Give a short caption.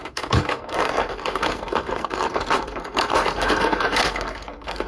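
Hard plastic clicking and rattling as toy foam-dart blasters are handled and foam darts are pushed into a plastic magazine.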